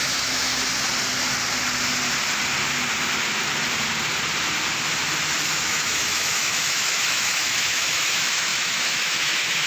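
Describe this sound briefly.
Heavy rain pouring steadily, with tyres hissing through standing water as cars and auto-rickshaws drive along a flooded road.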